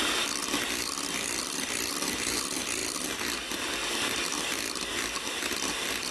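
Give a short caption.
Electric hand mixer whipping cream in a glass bowl.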